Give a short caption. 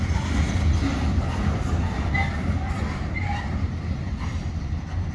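Norfolk Southern freight train's covered hoppers and tank car rolling past, steel wheels running on the rails with a steady rumble.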